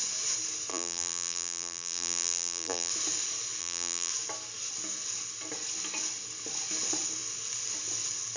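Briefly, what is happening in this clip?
Red and green bell pepper pieces, green chilies and garlic sizzling in oil in a steel pan, a steady hiss, while a spatula stirs them with scattered scrapes and taps on the metal.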